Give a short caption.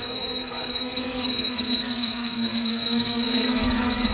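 Hexcopter's six electric motors and propellers humming steadily overhead, a pitched drone with a thin high whine above it, growing louder as the craft comes closer.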